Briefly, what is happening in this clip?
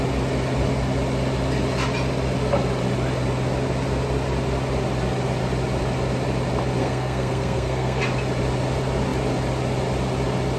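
JCB 16C-1 mini excavator's diesel engine running at a steady speed while the hydraulics slew the upper structure around.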